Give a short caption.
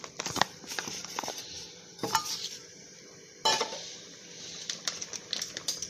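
Kitchen clatter of metal pots and utensils.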